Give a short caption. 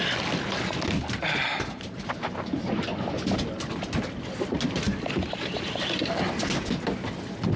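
Rod and fishing reel being worked against a hooked fish: irregular clicks and knocks.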